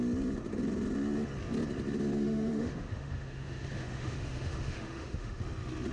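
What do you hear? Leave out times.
Yamaha YZ250X two-stroke dirt bike engine revving up and backing off over and over, its pitch climbing with each burst of throttle.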